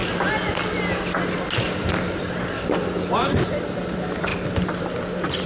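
A table tennis rally: the celluloid ball clicks sharply off bats and table about twice a second, with a few short squeaks in between. A steady low hum runs underneath.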